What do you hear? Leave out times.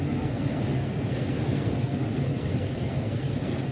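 Heavy truck's diesel engine running steadily at highway speed, heard from inside the cab together with tyre and road noise.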